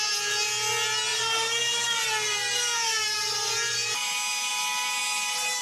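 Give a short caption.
Small two-stroke engines of two control-line combat model planes running at full speed with a high-pitched scream.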